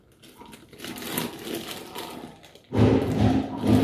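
Rustling, crinkling noise close to the microphone, growing much louder and heavier about three seconds in.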